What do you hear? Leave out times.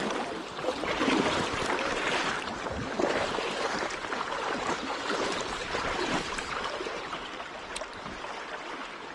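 Flowing river water rushing and splashing close by, in an uneven wash of noise that swells and eases.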